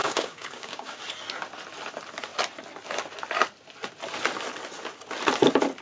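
White padded paper mailing envelope crinkling and rustling in irregular bursts as it is handled, opened and emptied, with a louder burst of rustling near the end.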